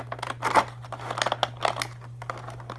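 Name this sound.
plastic packaging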